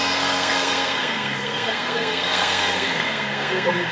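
Portable fire pump's petrol engine running steadily, its pitch dipping and rising again between about one and three seconds in.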